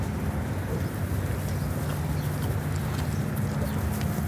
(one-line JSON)
{"title": "Pig field, Amners Farm, Burghfield, UK - Berkshire sow and piglets", "date": "2017-05-06 13:28:00", "description": "This is the sound of a lovely Berkshire sow and her piglets in a field. These pigs are free range and get to snuffle about in the grass all day, but the little ones are very demanding, and constantly harassing mum for milk. When I was hanging out and listening, she didn't seem of a mind to give them any, and kept rounding on them to try and get them off her teats. The little squeals are the noises of baby pigs being shunted out of the way by their slightly grumpy mama, who just seemed to want to rootle in the mud in peace without the constant demands of the tiny piglets (who can blame her). It was amazing to hear the little squealy noises of the babies.", "latitude": "51.42", "longitude": "-1.02", "altitude": "40", "timezone": "Europe/London"}